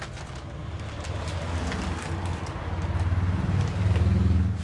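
Anti-static plastic bag crinkling and rustling as a motherboard is slid out of it. Under it runs a low engine drone that grows louder, is loudest about four seconds in, and eases off near the end.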